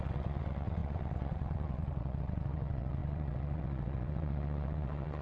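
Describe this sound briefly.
Harley-Davidson Sportster 883's air-cooled V-twin running on the road, heard from the rider's seat. The exhaust note changes several times as the throttle opens and closes.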